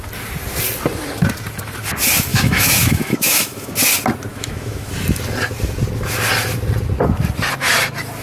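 Kitchen knife cutting raw chicken on a wooden cutting board: several short scraping strokes and a few sharp knocks of the blade against the wood.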